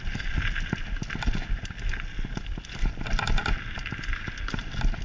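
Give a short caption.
Mountain bike riding fast down a snowy trail: the bike rattles and clatters over bumps.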